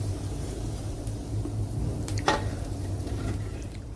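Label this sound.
wok stir-frying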